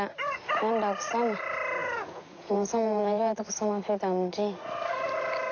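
A rooster crowing: one long, held call starting about a second in, with a second wavering call near the end.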